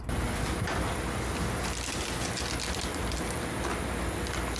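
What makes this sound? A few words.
handling noise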